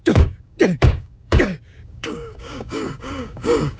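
Three dull thuds of a foot kicking an upholstered couch, about two thirds of a second apart, followed by a few quiet grunting vocal sounds.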